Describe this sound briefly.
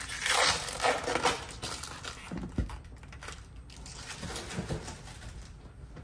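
Blue protective plastic film being peeled off a steel nail stamping plate, crackling and tearing with many sharp clicks.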